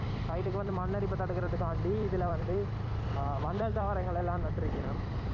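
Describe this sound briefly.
Motorcycle engine running steadily at cruising speed, a continuous low hum while riding. A man talks over it in several stretches.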